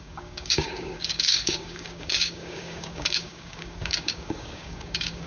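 Small hard plastic toy being fiddled with in the hands: about a dozen short, sharp, irregular clicks and rattles.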